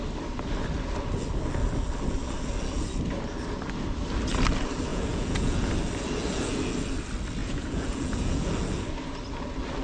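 Mountain bike rolling over a dirt forest singletrack: a steady rumble of tyres and drivetrain with rattling from the bike, and a few sharp clacks over bumps.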